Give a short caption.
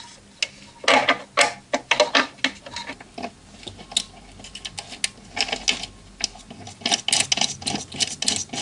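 Small metal hardware being worked on a sheet-metal amplifier chassis.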